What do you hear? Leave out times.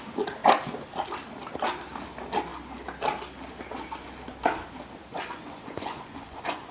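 Horse chewing an orange.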